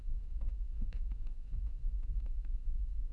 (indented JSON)
{
  "title": "Utena, Lithuania, dried hops",
  "date": "2019-02-04 16:15:00",
  "description": "winter. mild wind. contact mics on a wild dried hops",
  "latitude": "55.52",
  "longitude": "25.58",
  "altitude": "107",
  "timezone": "Europe/Vilnius"
}